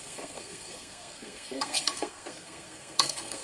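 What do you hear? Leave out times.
A spatula stirring potato and cauliflower pieces with ground spices in a metal kadhai of hot mustard oil, frying with a low sizzle.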